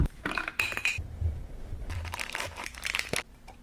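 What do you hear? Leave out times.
Chocolate milk being poured from a plastic bottle into a plastic Ninja Creami pint container, with clicks and crinkling of the plastic as it is handled.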